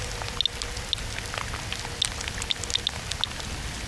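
Radiation Alert Inspector Geiger counter chirping at random intervals, one short high click for each detected count, about two a second, over a low rumble. The irregular spacing is the random arrival of radiation counts.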